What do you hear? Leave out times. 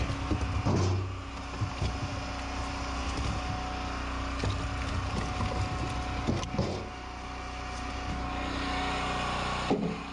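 Log splitter's engine running steadily.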